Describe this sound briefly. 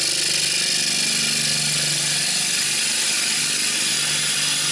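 A gouge cutting into a spinning sycamore bowl blank on a wood lathe: a loud, steady hiss of wood being cut as shavings fly, over the lathe's hum.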